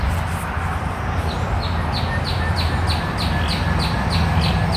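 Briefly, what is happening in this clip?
Birds chirping in repeated rapid high trills over a steady low hum.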